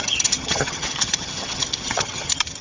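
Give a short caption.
Kindling campfire crackling, with irregular sharp pops and snaps from burning split wood.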